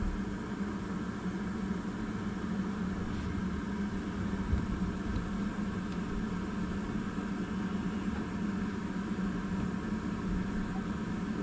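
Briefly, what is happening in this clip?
Portable canister gas stove burner running with a steady hiss and low hum under a pot of water heating toward the boil.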